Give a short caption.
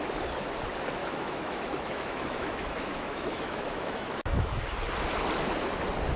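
Shallow, stony creek rushing steadily over rocks, with wind on the microphone.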